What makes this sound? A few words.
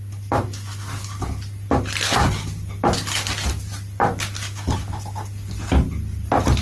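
plastic film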